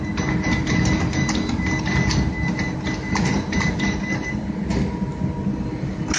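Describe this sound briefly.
Electric drive and leg actuators of a self-levelling wheeled work platform whirring as it crawls over a bump and levels itself.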